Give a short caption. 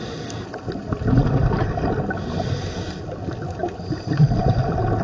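Scuba diver breathing through a regulator, recorded underwater.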